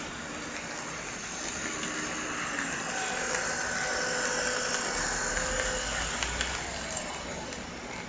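HO-gauge model electric locomotive running on track: a faint motor whine and wheel noise that swells as it passes close, is loudest about four and a half to six and a half seconds in, then fades away, with a few small clicks from the wheels on the rails.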